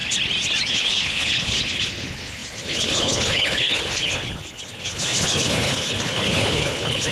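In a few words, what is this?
budgerigar flock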